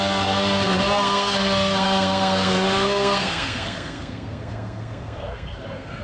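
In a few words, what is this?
engine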